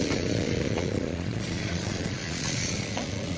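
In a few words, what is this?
footsteps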